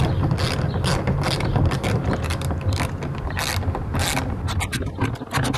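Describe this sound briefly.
A hand ratchet clicking in repeated strokes.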